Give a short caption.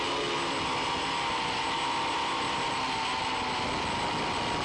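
Octocopter's electric motors and propellers whining steadily in flight, heard from on board, the pitch wavering a little as the throttle changes.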